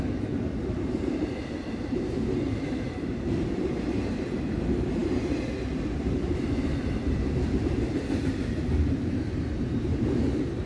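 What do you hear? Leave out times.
Double-stack intermodal container train rolling past: a steady, loud rumble of steel wheels on rail as the well cars go by.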